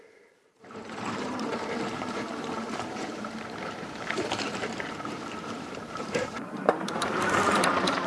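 Hub-drive electric bike with fat tyres riding over dry grass and dirt: a steady motor hum with tyre noise and small knocks. It starts about half a second in and grows louder near the end as the bike passes close by.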